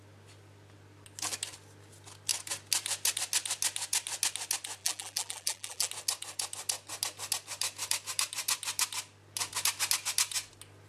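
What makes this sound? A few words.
flour sifter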